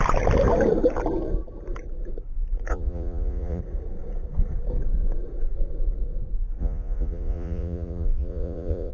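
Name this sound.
water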